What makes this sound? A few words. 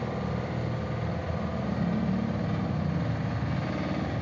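excavator engine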